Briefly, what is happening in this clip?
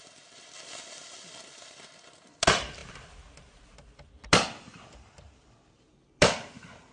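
A small fireworks cake, the 'Skipper' P6710, burning: its fountain gives a steady spraying hiss with faint crackle.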